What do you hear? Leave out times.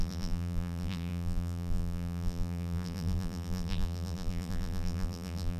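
Woodpecker pecking at wood: irregular runs of quick, sharp taps. A steady low hum runs underneath.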